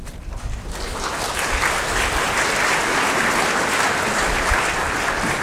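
Audience applauding, swelling about half a second in and starting to die away near the end.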